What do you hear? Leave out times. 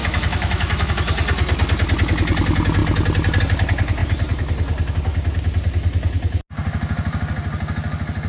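Motorcycle engine running with a fast, even pulse while the bike is ridden.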